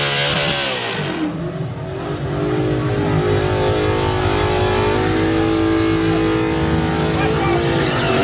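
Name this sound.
car engine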